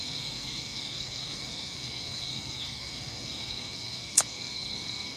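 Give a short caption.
Night-time insect chorus: several steady trilling tones at different pitches, with about five short, higher-pitched bursts of calling from another insect coming and going.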